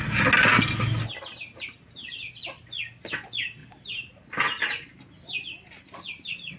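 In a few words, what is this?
vegetable cutting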